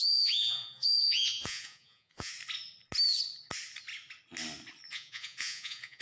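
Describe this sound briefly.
Pet ciblek (a prinia) calling at close range: a string of sharp chip notes.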